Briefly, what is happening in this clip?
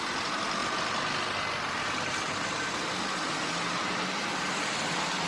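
Steady motorway traffic noise: cars and heavier vehicles going past, tyre and engine noise blending into a continuous rush.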